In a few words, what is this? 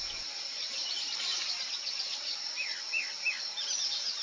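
birds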